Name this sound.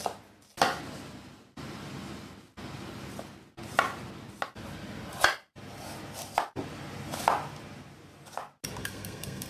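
knife chopping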